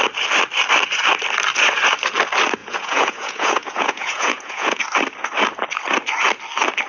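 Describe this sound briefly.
Reshaped ice (crushed ice refrozen with mixed fruit) crunching as it is bitten and chewed in big mouthfuls, close to the microphone.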